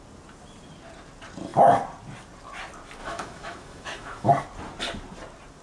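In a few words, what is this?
dog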